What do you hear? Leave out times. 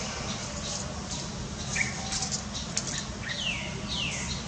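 Birds chirping in the background: a handful of short calls that sweep down in pitch.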